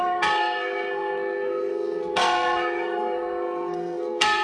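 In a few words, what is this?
church bell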